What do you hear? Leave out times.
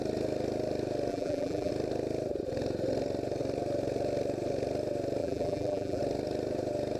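Mini bike engine running steadily under way.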